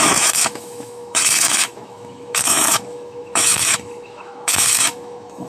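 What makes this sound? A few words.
file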